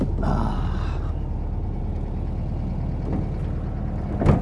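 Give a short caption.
A few sharp knocks.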